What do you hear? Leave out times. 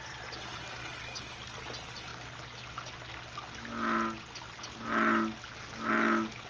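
Male American bullfrog calling.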